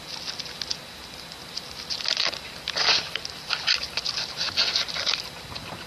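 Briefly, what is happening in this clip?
A hamster gnawing and crunching on a small corn cob.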